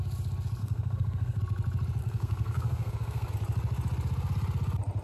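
Single-cylinder engine of a Royal Enfield Bullet-style motorcycle running steadily at low revs, with an even, rapid pulse.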